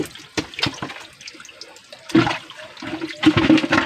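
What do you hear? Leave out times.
Shallow muddy creek water splashed and sloshed by hands grabbing at fish.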